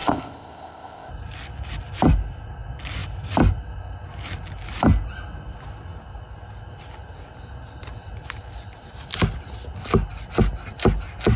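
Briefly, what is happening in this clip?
Cleaver chopping on a thick round wooden chopping block, sharp knocks of the blade on wood.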